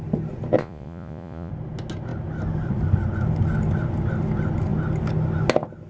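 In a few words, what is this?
power screwdriver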